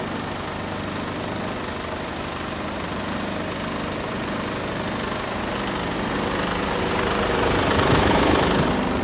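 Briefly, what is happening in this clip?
Mercedes Actros 2545 truck's straight-six diesel idling steadily.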